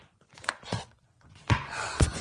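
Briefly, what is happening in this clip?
Handling noise from a handheld phone being carried about.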